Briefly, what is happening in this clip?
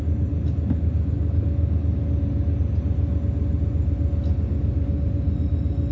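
BB 60000 diesel locomotive's engine running steadily with a low rumble, heard from the cab as the locomotive rolls slowly along the track.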